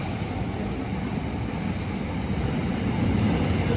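Freight train passing through a station platform: a steady, loud rumble of locomotive and wagons rolling by close at hand.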